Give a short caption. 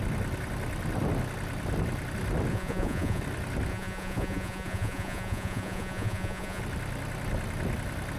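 Lawn mower engine idling steadily.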